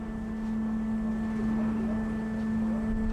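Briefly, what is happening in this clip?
A passenger ferry's engine humming steadily as it comes in slowly to the pier.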